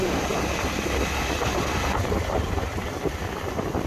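Motorcycle engine running steadily while riding at road speed, with wind rushing over the microphone.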